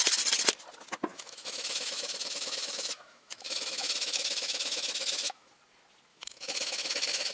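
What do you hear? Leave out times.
Steel knife blade being sharpened on a whetstone.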